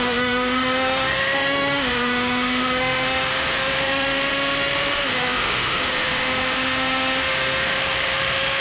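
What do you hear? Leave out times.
Open-wheel race car's engine heard onboard at full throttle: revs sit low out of a slow corner.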